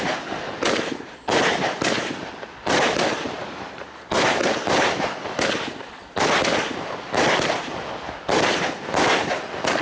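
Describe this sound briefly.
A 49-shot consumer fireworks battery (Funke Ortega cake) firing shot after shot in quick succession: sharp launch thumps and bursting bangs.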